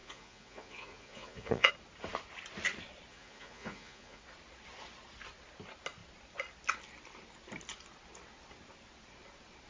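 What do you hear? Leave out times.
Close-miked eating: chewing with scattered sharp clicks of a metal fork against a glass bowl and plate, a few louder clinks standing out.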